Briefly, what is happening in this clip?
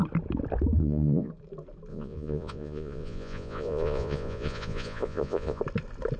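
Muffled water sounds picked up by an underwater camera: gurgling and sloshing with frequent irregular knocks and clicks.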